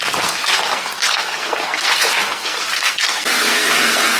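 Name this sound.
water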